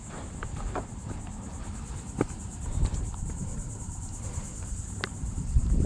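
Steady high-pitched insect trilling, cricket-like, over a low wind rumble on the microphone that swells near the end, with a few light clicks and knocks scattered through.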